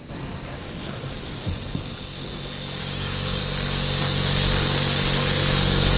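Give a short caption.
Intolerable noise of the kind used in torture, played back through the hall's sound system: a steady, harsh drone with a high piercing whine over a low rumble.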